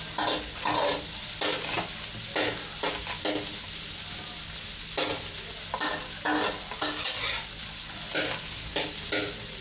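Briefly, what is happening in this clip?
Kitchen knife chopping green onions on a wooden cutting board.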